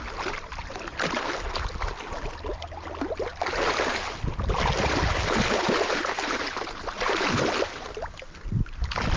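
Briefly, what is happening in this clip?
A hooked chinook salmon thrashing and splashing at the surface of a shallow stream in repeated, irregular surges.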